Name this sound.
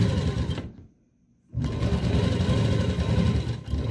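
sewing machine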